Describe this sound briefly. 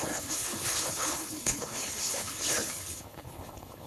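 Loud sizzling hiss of elephant apple pieces frying in a hot iron kadai, with a metal spatula scraping and knocking as it stirs.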